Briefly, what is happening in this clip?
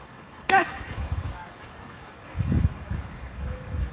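Insects chirping steadily in a lawn, a high, evenly spaced pulsing that goes on throughout.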